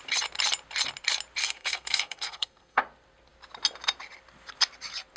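Threaded metal sections of a Griffin Armament Revolution 9mm suppressor being twisted together by hand: a quick run of light clicks, about six a second, that pauses about two and a half seconds in and then goes on more sparsely.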